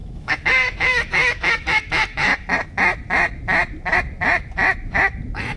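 Duck call blown in a long run of loud quacks, about three a second, ending in a short, quicker run of notes near the end: calling to ducks working the decoys.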